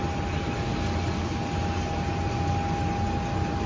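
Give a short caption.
Steady rushing outdoor background noise.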